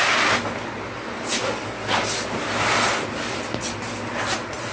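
Rustling and swishing of a fabric backpack being handled and pulled open, loudest at the very start, with softer swishes after. A single sharp click near the end.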